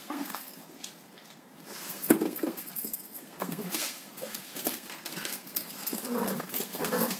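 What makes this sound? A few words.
dog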